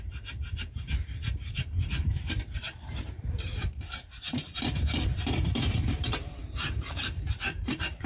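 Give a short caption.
Small twig fire crackling under an iron saj griddle in dense, irregular clicks, with rasping and scraping as flatbread is handled and turned on the hot iron with a metal tool.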